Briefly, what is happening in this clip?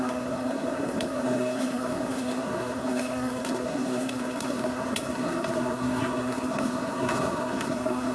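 A metal spatula stirring and scraping chicken in a simmering pan.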